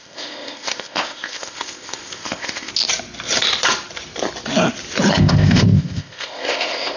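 Packaging paper and plastic wrap crinkling and rustling as a charging cable is unwrapped, with scattered light clicks of handling and a louder rustle about two-thirds of the way in.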